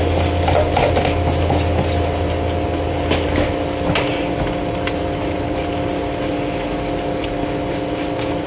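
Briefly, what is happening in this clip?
A table knife spreading butter on slices of soft white bread.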